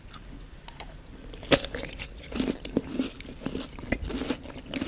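A person biting into and chewing fresh lychees: wet, irregular mouth clicks and smacks, with one sharper, louder click a little under two seconds in.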